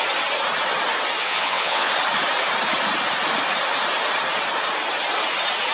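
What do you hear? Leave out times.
Forest rain falling steadily: a continuous, even hiss with no breaks.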